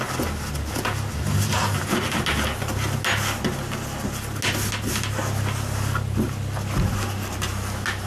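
Quilted cotton fabric rustling and rubbing as a turned-out bag is handled and a long thin stick is pushed inside it to work out the seams and corners, with two sharp taps about three and four and a half seconds in.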